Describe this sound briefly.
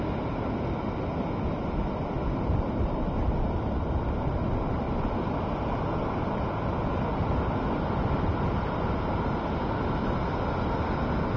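Steady, loud noise of wind buffeting the microphone, mixed with ocean surf.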